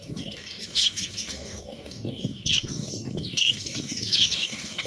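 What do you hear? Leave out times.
A flock of budgerigars chattering together, a dense stream of quick overlapping chirps and clicks.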